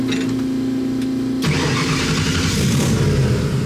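Starter motor cranking the turbocharged Volvo wagon's engine with a steady whine; the engine catches about one and a half seconds in and keeps running loudly.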